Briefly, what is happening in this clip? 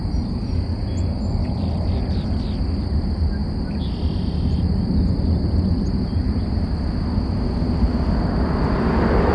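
Twin-engine jet airliner climbing away after takeoff: a distant low jet rumble.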